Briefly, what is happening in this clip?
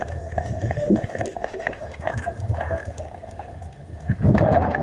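Water sound recorded underwater.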